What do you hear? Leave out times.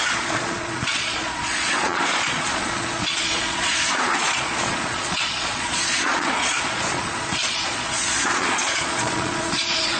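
Automatic tinplate slitting machine running in a steady cycle.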